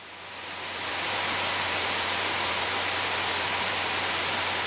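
Steady hiss of static on the aircraft's radio audio, rising over about the first second and then holding even, with a faint low hum beneath.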